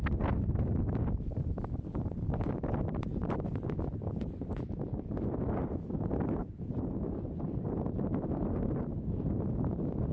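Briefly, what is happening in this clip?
Wind buffeting the microphone: a loud, steady low rumble that dips briefly a few times.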